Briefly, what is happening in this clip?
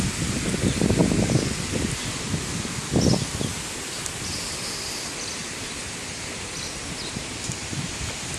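Open-air street ambience with a steady hiss.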